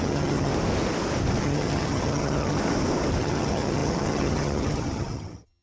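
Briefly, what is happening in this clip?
Jet engine noise of an Airbus A350-900's Rolls-Royce Trent XWB engines as the airliner climbs away after takeoff.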